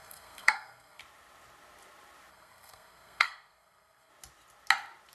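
Metal spoon clinking against a ceramic baking dish while spreading chile sauce over pork loin: about four sharp clinks with a few lighter taps between them. The sound cuts out suddenly near the end.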